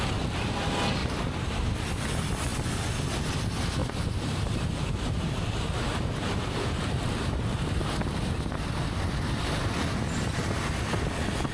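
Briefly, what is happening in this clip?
Steady low rumble of road and wind noise from a moving vehicle in traffic, mixed with the sound of surrounding cars and trucks.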